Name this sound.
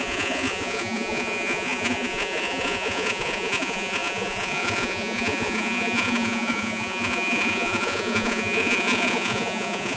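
vacuum cleaner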